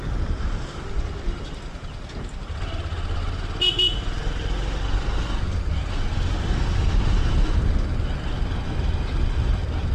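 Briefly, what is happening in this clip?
Motorcycle riding through town traffic: steady engine noise and wind rumble on the microphone.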